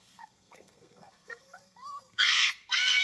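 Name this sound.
animal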